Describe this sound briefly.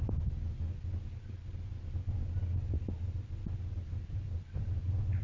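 A low steady hum with irregular soft thumps and scattered sharp clicks.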